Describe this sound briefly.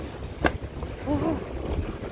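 Wind buffeting the microphone on the deck of a boat at sea, over a steady low rumble.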